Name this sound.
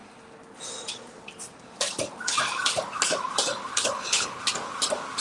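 kettlebell, jump rope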